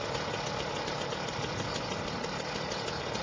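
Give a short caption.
Gas-powered jackhammer running and hammering rapidly, driving an Oz Post ground spike into the ground.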